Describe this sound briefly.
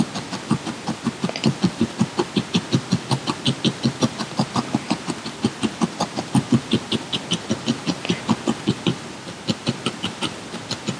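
A felting needle stabbing over and over through orange wool roving into a foam pad, tacking the roving onto the wool core.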